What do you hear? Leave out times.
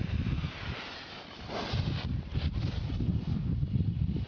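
Wind buffeting the microphone of a camera carried by a moving skier, with the hiss of skis sliding and scraping over snow.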